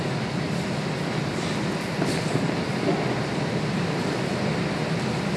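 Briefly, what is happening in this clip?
Steady low rumbling room noise with a few faint knocks and no speech.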